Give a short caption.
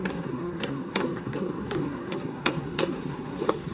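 Wooden spoon stirring rice and chicken in a steel paella pan.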